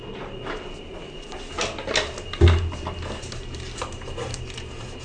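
Handling noises from a plastic toilet washlet seat and its fittings: a knock about a second in, a few light clicks, then a dull thump, the loudest sound, a little over two and a half seconds in.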